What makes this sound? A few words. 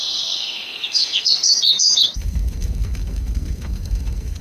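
fire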